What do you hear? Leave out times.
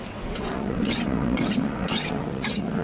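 A large knife being honed on a steel sharpening rod.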